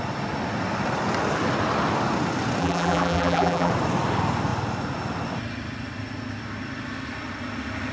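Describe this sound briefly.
Road traffic in the background: passing vehicles whose noise swells and fades several times over a steady hum.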